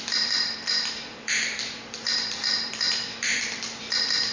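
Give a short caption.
XBMC menu navigation sounds.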